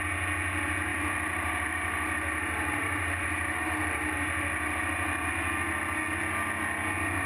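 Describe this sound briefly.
Terex TS-14B twin-engine motor scraper's diesel engine running steadily and loudly under way, heard close up on the machine with a deep, even hum.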